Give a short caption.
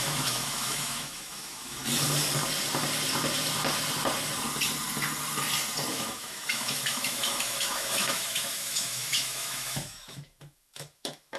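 DeWalt cordless drill running a hole saw through a plastic tote lid in long steady runs.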